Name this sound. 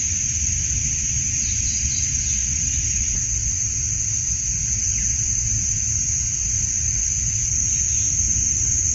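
insects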